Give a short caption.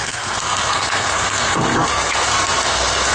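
Cubed potatoes and beaten yogurt sizzling and crackling in hot oil in a frying pan, the sizzle building gradually as the pan heats back up after the yogurt goes in.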